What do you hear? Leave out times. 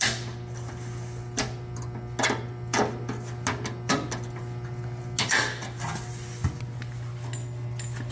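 Irregular sharp clicks and knocks as Dzus quarter-turn fasteners are pushed into their springs and turned to lock a door skin onto a UTV door frame, over a steady low hum.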